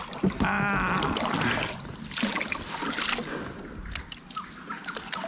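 Fishing kayak being paddled: the paddle splashes in the water and knocks against the hull several times. A short whirr starts about half a second in and is the loudest sound.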